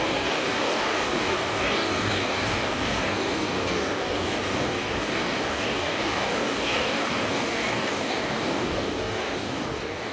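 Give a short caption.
Container wagons of an intermodal freight train rolling past at speed.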